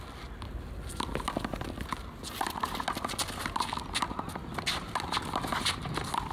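One-wall handball rally: a small rubber ball smacked by gloved hands and rebounding off the concrete wall and court, a rapid string of sharp slaps and bounces starting about a second in.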